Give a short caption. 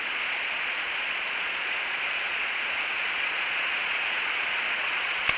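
Steady roar of whitewater rapids and a waterfall on a river running high after rain, a harsh even hiss. A few faint clicks and a short louder sound break in briefly.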